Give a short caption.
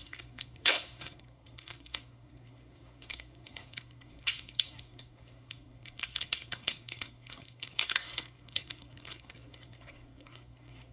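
Plastic wrap crinkling and tearing as a shrink seal is peeled off a spray bottle's trigger sprayer, an irregular run of crackles.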